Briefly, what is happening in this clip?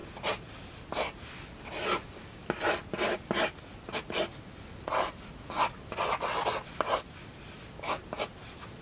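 Pencil sketching on paper: quick, uneven scratching strokes, often several in a row, with short pauses between runs.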